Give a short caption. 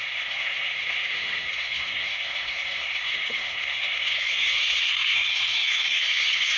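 Onboard sound of an N-scale EMD SD9 model diesel locomotive, played through its tiny built-in speaker.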